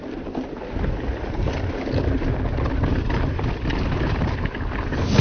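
Wind buffeting the microphone over the rattle and rumble of mountain bike tyres on a dirt trail during a descent, getting louder after about a second and a half, with a few sharp clicks early on and a louder surge near the end.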